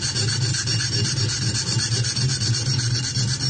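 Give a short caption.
Steel knife blade (Sandvik 12C27) stroked back and forth on a Norton India Fine oil stone lubricated with mineral oil: a steady rasping scrub as the edge is ground.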